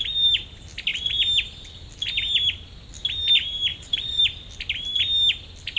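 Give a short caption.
A flowerpecker (chim sâu đầu đỏ) calling.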